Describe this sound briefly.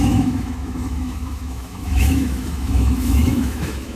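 Engine of a lifted Chevy S10 rock crawler running under load and revving in repeated bursts as it crawls over rocks.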